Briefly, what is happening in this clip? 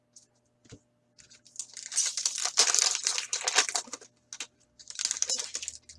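Foil wrapper of a hockey card pack being torn open and crinkled by hand: a few light ticks.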